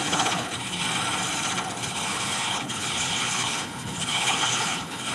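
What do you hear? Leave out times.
Wood lathe spinning a small wooden spindle while a narrow hand-held turning tool cuts a tenon into it.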